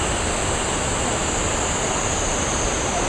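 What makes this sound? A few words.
river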